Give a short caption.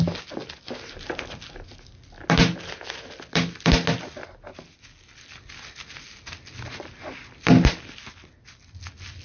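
Plastic bubble wrap being popped, sharp pops at irregular intervals over the crinkling of the sheet.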